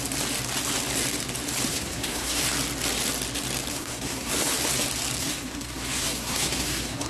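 Clear plastic bag crinkling and rustling in irregular bursts as a rolled canvas is pulled out of it, over a steady low hum.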